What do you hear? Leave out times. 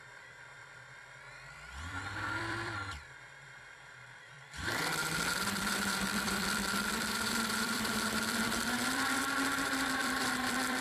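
Eachine Wizard X220 quadcopter's brushless motors and propellers, heard from a camera mounted on the quad.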